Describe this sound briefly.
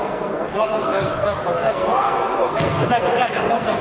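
Players' indistinct shouts and calls echoing in a large indoor sports hall, with a few sharp thuds of a football being kicked.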